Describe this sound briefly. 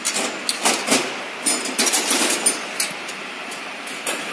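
Irregular metallic clicks, clinks and knocks of a hand tool and roller chain being worked onto the sprockets of a reaper header's chain drive, over a steady background hiss.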